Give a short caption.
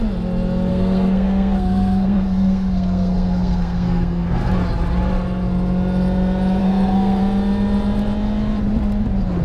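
Citroën Saxo Cup track car's engine heard from inside the cabin while being driven hard, its revs climbing, holding and dropping sharply a few times, with constant road and tyre rumble underneath.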